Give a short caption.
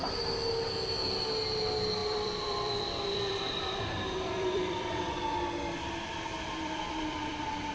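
Seibu 30000 series train's Hitachi two-level IGBT VVVF inverter and traction motors whining as the train slows on its approach to a station, several tones falling steadily in pitch over wheel and rail rumble, heard from inside the motor car.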